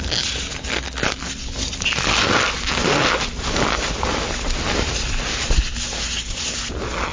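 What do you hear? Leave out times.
Hands squeezing and crushing re-formed gym chalk in a bowl of cornstarch.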